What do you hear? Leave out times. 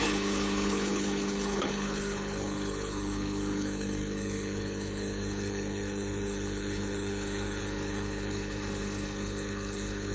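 Gaggia Classic espresso machine's vibratory pump humming steadily as it forces hot water through the coffee puck, pulling an espresso shot into two glasses.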